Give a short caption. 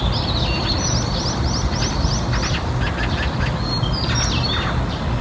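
Dawn chorus of small birds: scattered chirps and short runs of rapid, high repeated notes, faint, over a steady low background rumble.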